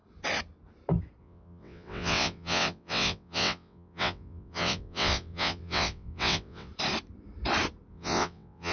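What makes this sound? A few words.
spray can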